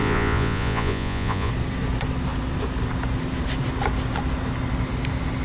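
Steady low rumble and hiss with a constant faint hum, broken by a few light clicks.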